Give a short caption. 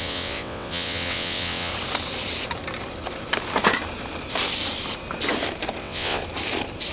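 Aerosol spray paint can hissing as paint goes on.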